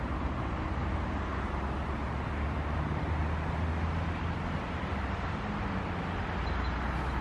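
Steady low rumble of distant road traffic, with a faint engine tone swelling through the middle.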